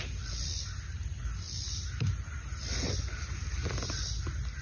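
A single machete chop into dead wood about two seconds in, short and sharp, against a steady high-pitched insect hum.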